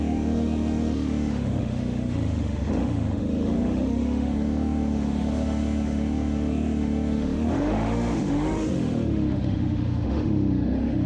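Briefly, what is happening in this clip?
Kawasaki KFX 700 ATV's V-twin engine running under the rider, revving up and falling back again and again as the throttle is worked.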